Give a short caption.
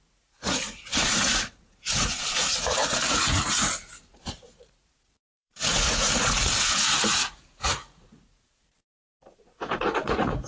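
Rustling and crinkling of packaging being handled: a nylon drawstring bag, tissue paper and a football boot turned over in the hands. The sound comes in short bursts with brief pauses between.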